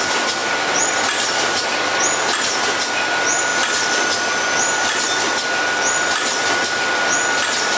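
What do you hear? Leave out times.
Multi-track pouch packaging machine (vertical form-fill-seal, four-side seal) running steadily.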